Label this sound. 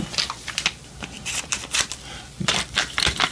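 foil bag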